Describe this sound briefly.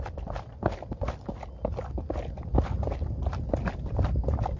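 A runner's footsteps on a concrete hill path: quick, steady footfalls, with a low rumble underneath.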